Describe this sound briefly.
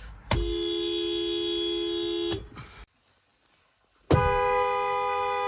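Car horns of several Japanese cars, Hondas among them, each pressed in turn.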